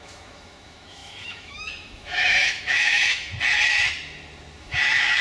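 Sulphur-crested cockatoos screeching: five loud, harsh screeches of about half a second each, starting about one and a half seconds in, with a short pause before the last two. A few softer calls lead into them.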